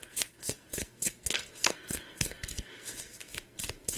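A deck of tarot cards being shuffled by hand: a run of quick, crisp card flicks, irregular, about four a second.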